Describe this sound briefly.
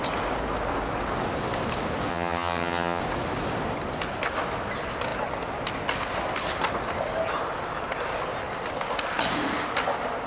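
Skateboard wheels rolling on concrete, a steady rumble, with scattered sharp clacks from the board hitting the ground and ledges.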